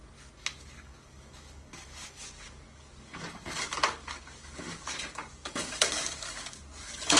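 Hands rummaging through a box of mixed small objects: scattered clinks, rustles and knocks, the loudest a knock about six and a half seconds in.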